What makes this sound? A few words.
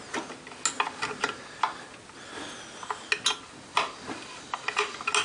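wrench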